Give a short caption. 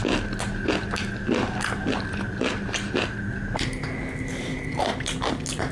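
Close-miked mouth sounds of a man biting into and chewing a butter chicken leg piece: irregular wet clicks and smacks, with a faint steady hum behind.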